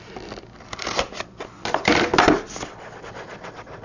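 Shrink wrap being cut and pulled off a cardboard trading-card box: a few scrapes, snips and crinkles, loudest around two seconds in, along with handling of the box.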